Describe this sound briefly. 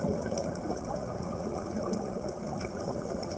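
Underwater reef ambience.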